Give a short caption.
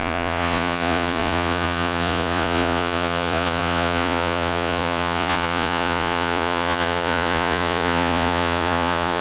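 Eurocopter EC135 air-ambulance helicopter at full power as it lifts off and climbs away: loud, steady turbine whine over dense rotor noise.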